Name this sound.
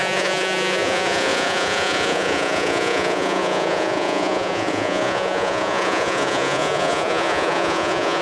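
outboard motor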